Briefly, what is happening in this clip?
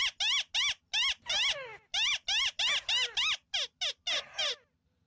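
White-browed crake calling: fast chattering runs of sharp, high, arching notes.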